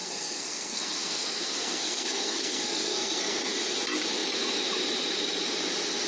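Sugar syrup boiling in a large pot, a steady hiss and bubbling, with one sharp click about three and a half seconds in.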